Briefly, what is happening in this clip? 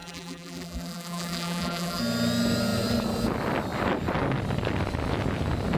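Octocopter's eight electric motors and propellers whirring, their pitch wavering up and down as the motor speeds change, with wind rushing over the microphone.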